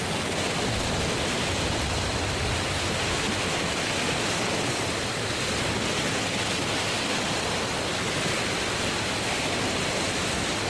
Lake Wister State Park
Recorded from a lakeside campsite. The sound of the waves from the lake coming ashore are heard.
Recorded with a Zoom H5
Oklahoma, United States, April 2022